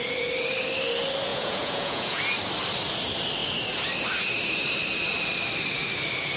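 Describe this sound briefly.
F-15E Strike Eagle twin jet engines running on the ramp: a steady high turbine whine over a rushing roar.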